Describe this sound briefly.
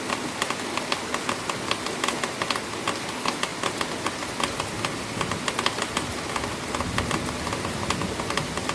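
Very heavy rain falling, a dense steady hiss made of many fine pattering drop clicks.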